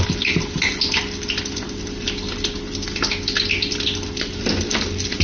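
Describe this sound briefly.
Shrimp-stuffed güero chiles frying in hot oil in a frying pan: a steady sizzle full of small pops and crackles.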